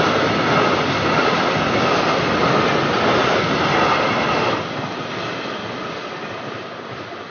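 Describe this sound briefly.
Freight train of tank wagons passing close by.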